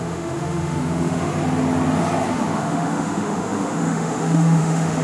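A motor vehicle's engine running, a steady low hum that shifts slightly in pitch and grows louder, loudest shortly before the end.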